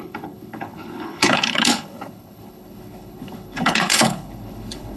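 Coins clinking as a coin drops into the coin bin of a homemade wooden vending machine: two short bursts of rattling metallic clinks, about one and a half seconds in and again about four seconds in.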